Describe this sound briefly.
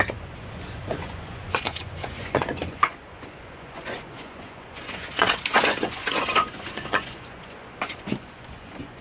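Split firewood logs knocking and clattering against each other as they are picked off a stack and piled in the arms: quick runs of hard, hollow wooden knocks, some with a brief ring, in two busy spells with scattered single knocks between.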